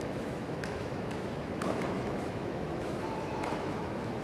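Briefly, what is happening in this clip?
Steady room noise of a large sports hall with scattered sharp slaps and thuds from a White Crane kung fu form: the performer's foot stamps on the mat and the snap of her uniform.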